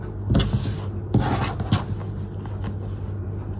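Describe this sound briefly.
Hands handling fabric pieces in short bursts of rustling and scraping.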